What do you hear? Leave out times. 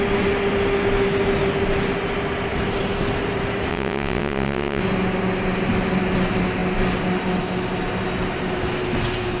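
Karosa B931 city bus's diesel engine and drivetrain heard from inside the passenger cabin while under way.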